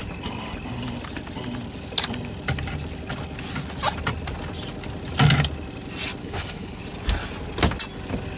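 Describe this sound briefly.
Outboard motor running steadily at trolling speed, a constant low hum under scattered clicks and knocks of handling on the boat.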